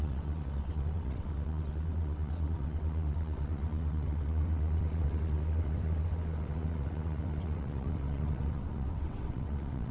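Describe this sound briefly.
Steady low rumble of a car's engine and tyres on the road, heard from inside the cabin while driving at a constant speed, with a few faint ticks.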